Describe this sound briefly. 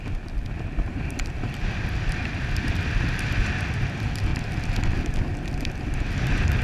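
Snowboard sliding and carving over snow with wind rushing over the microphone.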